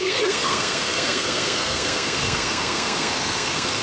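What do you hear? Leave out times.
Steady rush of a small waterfall pouring over a rock ledge into a shallow pool.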